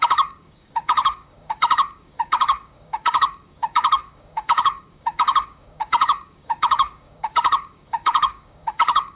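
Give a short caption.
Barbet calling to its flock: a long, steady run of loud repeated call notes at an even rhythm.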